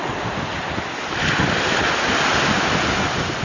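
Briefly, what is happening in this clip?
Sea surf washing in, mixed with wind buffeting the microphone.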